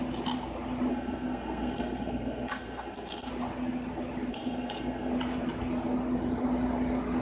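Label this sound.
DVD case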